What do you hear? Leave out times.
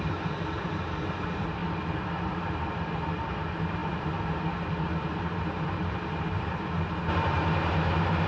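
Harrison metal lathe running, turning hex bar down into pins: a steady mechanical whine with several tones.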